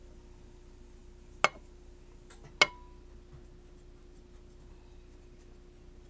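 Two sharp clinks of kitchenware, a dish or utensil knocking against glass, about a second apart; the second rings briefly. A faint steady hum lies underneath.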